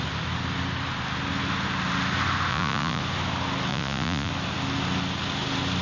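Zero-turn riding mower's engine running steadily, its blades mulching leaves on the lawn as it drives over them.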